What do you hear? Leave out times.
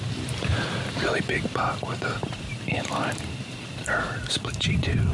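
Hushed whispering, with small rustles and clicks in between.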